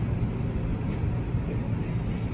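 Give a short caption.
NJ Transit bilevel passenger coach rolling slowly by, with a steady low rumble and hum.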